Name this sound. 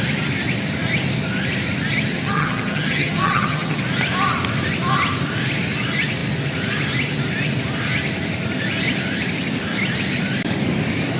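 outdoor ambience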